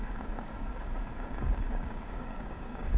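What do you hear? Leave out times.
Steady low rushing of an alcohol stove's flame heating a thick-walled pan of water that is just starting to form small bubbles, not yet at the boil.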